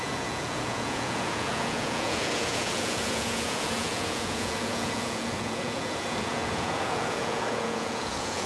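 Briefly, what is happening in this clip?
Type 923 Shinkansen inspection train (Doctor Yellow) moving along a station platform: a steady rumble of wheels on track with a faint low hum.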